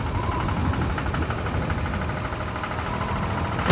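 Tractor engine running steadily with an even fast ticking, then a loud sudden bang just before the end.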